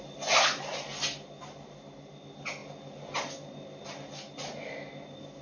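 A few short, soft rustles and scuffs of a person moving about and handling something, most of them in the first half, over a faint steady hum.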